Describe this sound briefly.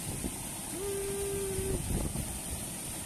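Steady rush of water pouring over a small weir of concrete blocks.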